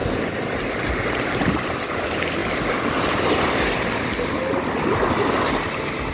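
Surf breaking and washing up a sandy beach: a steady rush that swells and eases.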